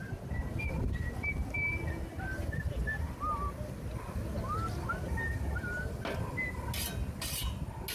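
About four quick strokes of a whetstone along a scythe blade near the end. Short, high chirping whistles sound throughout.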